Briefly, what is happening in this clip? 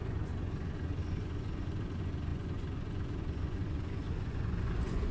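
Scania OmniLink CK270UB city bus heard from inside.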